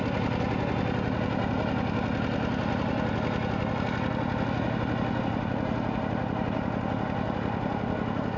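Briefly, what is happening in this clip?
Kubota ZT120 walk-behind tractor's single-cylinder diesel engine running steadily under load while plowing a flooded paddy, slowly getting quieter as the tractor moves away.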